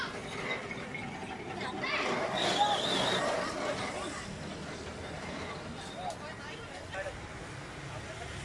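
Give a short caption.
Electric sugar cane juice press running, its steel rollers crushing a cane stalk fed through it.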